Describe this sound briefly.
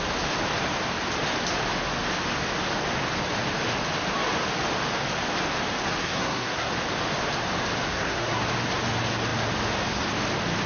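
Steady rain falling, an even hiss with now and then a single drop ticking close by.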